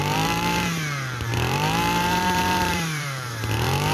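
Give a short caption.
Robin 232 33 cc two-stroke brush cutter engine being started: a few knocks and pulls.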